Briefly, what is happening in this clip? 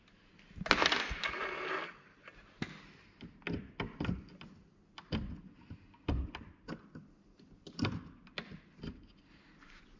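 Glued split-bamboo rod blank being drawn and turned through a wooden thread-binding jig by hand: irregular clicks and knocks of cane on wood, with three longer stretches of scraping and rubbing as the blank is pulled through.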